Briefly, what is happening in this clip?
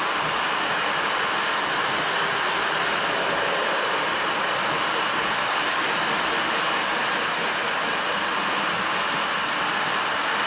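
Several Lionel electric toy trains running together on three-rail track: a steady whirring rumble of their motors and metal wheels on the rails.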